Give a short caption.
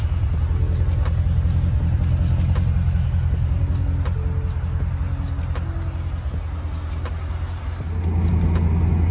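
A C4 Corvette's V8 engine running with a steady low drone.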